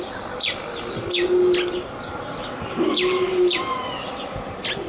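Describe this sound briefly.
Small birds chirping busily throughout.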